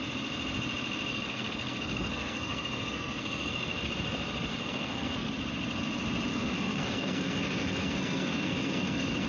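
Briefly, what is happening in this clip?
Kirloskar reciprocating compressor running under its electric motor and flywheel drive.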